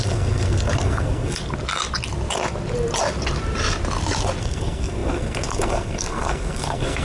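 Close-miked crunching bites and chewing of crisp fried fish eaten by hand: many short, sharp crunches, over a low steady hum.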